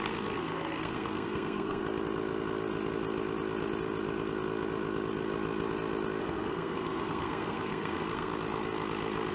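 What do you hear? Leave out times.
Stihl 660 two-stroke chainsaw on a PortaMill chainsaw mill, running steadily under load as it rips along a log.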